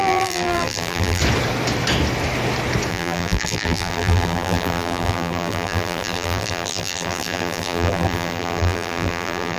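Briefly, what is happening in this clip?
Footsteps and knocks on a wooden boat dock.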